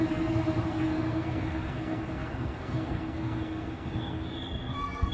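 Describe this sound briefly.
Diesel-hauled MARC commuter train rolling past.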